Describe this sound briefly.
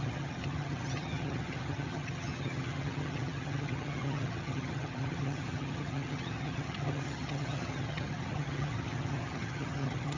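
A steady low hum with no change in level.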